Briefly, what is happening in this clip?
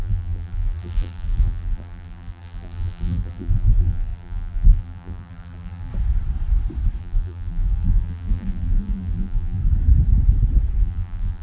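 Wind buffeting the microphone as a low, uneven rumble.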